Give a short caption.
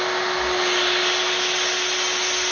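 Shop-Vac wet/dry vacuum switched on, its motor spinning up at once to a steady whining hum.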